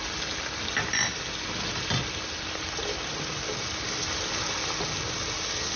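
Onion, celery and whole garlic cloves sizzling steadily in a hot pan, with a few light clinks about a second in and again at about two seconds; the sizzle grows a little louder in the second half.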